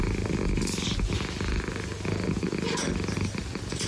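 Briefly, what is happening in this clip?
Domestic cat purring faintly and steadily while being stroked on the head, a low, continuous purr.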